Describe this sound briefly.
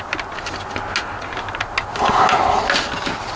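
A plastic dash light panel and a screwdriver being handled: a handful of separate sharp clicks and taps.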